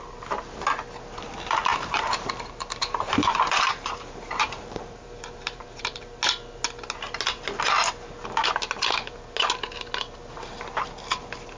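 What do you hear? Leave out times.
Hand assembly of a plastic robot kit: a screwdriver turning small metal screws, with scattered clicks, taps and rattles of screws and plastic parts being handled. A faint steady hum runs underneath.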